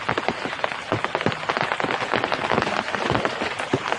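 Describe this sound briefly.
Rain falling on hard surfaces: many small drop impacts, dense and irregular.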